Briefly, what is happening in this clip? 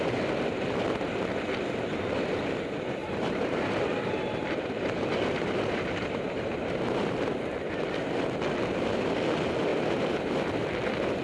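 Steady rush of wind on the microphone of a camera mounted on a mountain bike ridden fast over a dirt road, mixed with the tyres rolling on loose dirt.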